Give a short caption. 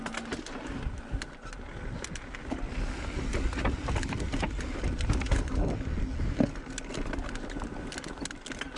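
Mountain bike ridden over a rocky dirt trail: steady tyre noise on dirt and rock with frequent knocks and rattles from the bike over bumps, and wind rumbling on the microphone.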